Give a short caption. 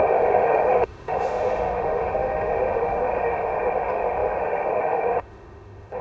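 Water leak noise as picked up by an electroacoustic valve microphone on the pipe network and heard through the leak detector: a steady, narrow-band hiss.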